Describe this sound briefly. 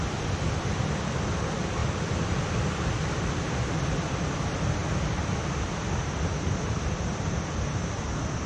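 Steady rushing of water from small waterfall cascades and pools, an even, unbroken noise with a constant high hiss over it.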